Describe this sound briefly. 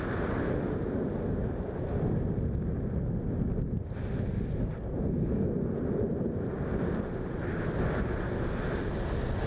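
Steady wind rushing across a skydiver's camera microphone during the descent under the parachute, a loud, continuous buffeting with no break.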